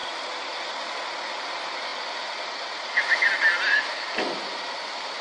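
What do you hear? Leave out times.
Steady distant engine and traffic noise from a mobile crane working in the street below.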